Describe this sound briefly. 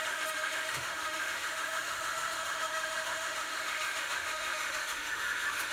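Cordless drill motor running steadily under load, driving the lifting pole's winch to hoist a hog carcass.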